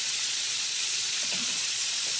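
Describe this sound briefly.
Oysters frying in a pan of hot oil: a steady, even sizzle with the hiss of the bubbling oil.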